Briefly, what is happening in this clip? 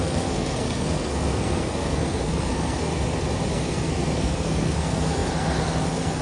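John Deere combine harvester running steadily as it cuts soybeans and passes close by: a loud, even drone of engine and threshing machinery with a few steady hum tones.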